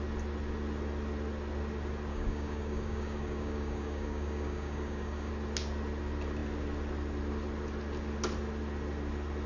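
A steady mechanical hum made of several low steady tones over a faint hiss, broken by two sharp clicks about six and eight and a half seconds in.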